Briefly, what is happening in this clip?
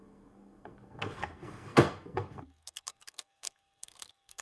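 Handling of Ryobi Link plastic toolboxes: a run of sharp clicks, clacks and rattles as the rolling box's telescoping aluminium handle is worked and the boxes and their latches are handled.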